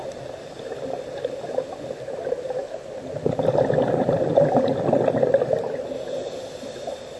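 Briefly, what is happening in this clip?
Scuba diver's exhaled bubbles gurgling out of the regulator underwater.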